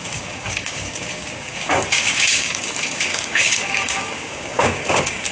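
Massed matchsticks burning: faint crackling with four sharp pops, a pair about two seconds in and another pair near the end.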